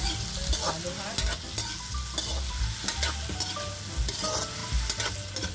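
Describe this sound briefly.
Whole raw shrimp sizzling in melted butter with garlic and onion in a wok while being stirred, with frequent clicks and scrapes against the pan.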